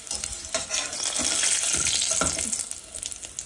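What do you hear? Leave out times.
Sliced garlic frying in olive oil in a stainless steel saucepan. A few clinks as the slices drop in.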